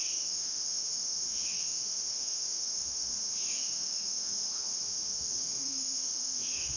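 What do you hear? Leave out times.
Steady high-pitched chorus of insects.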